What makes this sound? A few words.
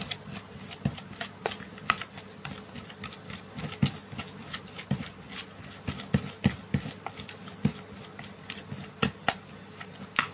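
spoon stirring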